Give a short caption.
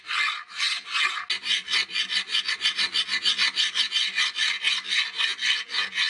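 Flat hand file rasping back and forth along a steel blade in quick, rhythmic strokes.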